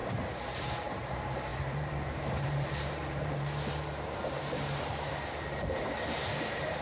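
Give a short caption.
A small open boat's motor running steadily under way, with wind buffeting the microphone and water rushing and slapping along the hull.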